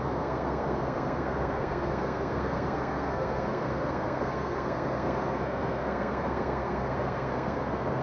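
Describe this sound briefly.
Steady city street noise, a continuous even roar of traffic.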